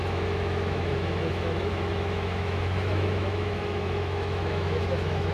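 Engine idling steadily: a low, even hum with a constant higher tone above it.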